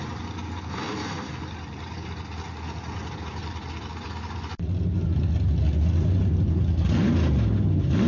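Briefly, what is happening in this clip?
Drag-racing pickup engines.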